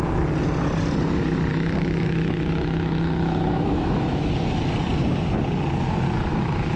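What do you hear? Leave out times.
Wind rushing over the camera microphone of a moving bicycle as a steady loud noise, with the drone of motor-vehicle engines in the traffic alongside.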